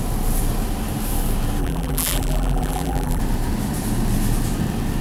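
JR 313 series 2600-subseries electric train pulling away from a station: the traction motors give a faint whine that climbs steadily in pitch as the train gathers speed, over a steady running rumble. A single sharp click about two seconds in.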